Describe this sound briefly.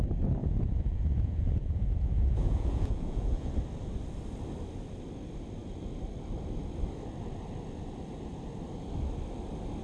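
Heavy storm surf breaking on a beach in a strong tropical-storm wind.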